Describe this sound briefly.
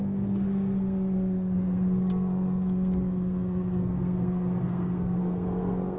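Ferrari 430 Scuderia's 4.3-litre V8, heard from inside the cabin, running hard with the engine note rising and falling repeatedly as the throttle opens and closes through corners, with quick steps in pitch at the gearshifts.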